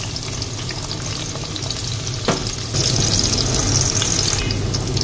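Chopped onion sizzling and crackling as it fries in hot oil. A single knock comes about two and a half seconds in, and the sizzle grows louder about three seconds in.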